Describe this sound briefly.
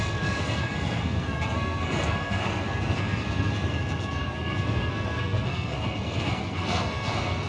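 Freight train of autorack cars rolling past with a steady low rumble, while a railroad crossing's warning bell rings.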